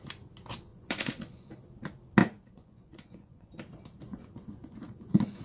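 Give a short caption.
Irregular clicks, taps and knocks of hard plastic and small screws as a DeWalt drill battery pack is unscrewed with a T10 bit and its plastic case pulled apart.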